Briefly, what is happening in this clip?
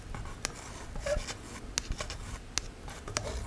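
Coffee being stirred in a mug.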